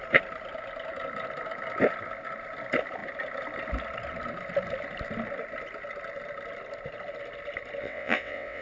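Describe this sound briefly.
Underwater sound picked up by a submerged camera: a steady muffled water noise with a faint hum, scattered sharp clicks and knocks, and gurgling.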